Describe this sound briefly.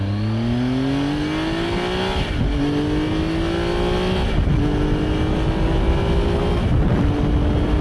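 Motorcycle engine accelerating hard through the gears.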